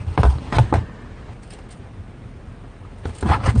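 Card and a plastic ruler being handled: a few light taps and clicks in the first second, then quiet, with rustling of the card building up near the end.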